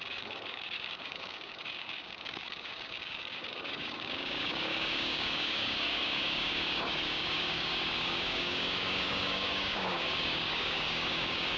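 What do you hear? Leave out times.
Suzuki DR650's single-cylinder four-stroke engine running under way, with wind rushing over the microphone.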